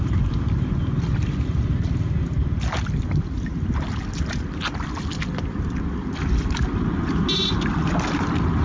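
Wind rumbling on the microphone over shallow muddy water trickling and gurgling, with a few brief sharp splashes scattered through.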